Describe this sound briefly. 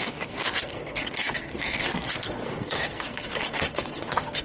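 Sandpaper scratching against the bare tip end of a fishing rod blank: scattered strokes.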